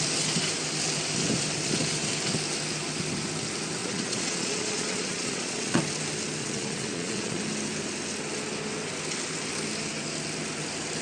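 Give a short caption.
Bobcat 335 compact excavator's diesel engine running steadily while it digs, with its hydraulics working the arm and bucket.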